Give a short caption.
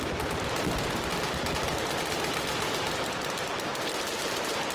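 Massed machine-gun fire from a whole firing line shooting at once: a dense, unbroken roll of overlapping bursts that never lets up.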